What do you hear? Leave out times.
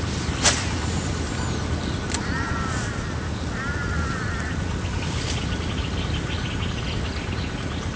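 Rural paddy-field ambience.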